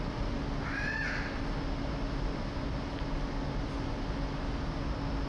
hamm, bahnhof, gleis 5, ansage
auf den bahnhofgleisen am frühen abend, eine zugansage
soundmap nrw:
social ambiences, topographic field recordings